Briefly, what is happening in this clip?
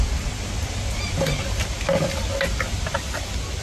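Handling of a plastic outboard fuel tank and an epoxy syringe: a few light clicks and knocks.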